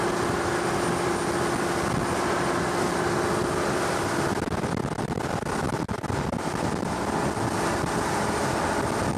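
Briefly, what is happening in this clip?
Longtail boat's inboard engine running steadily under way, a loud continuous drone mixed with the rush of air and water.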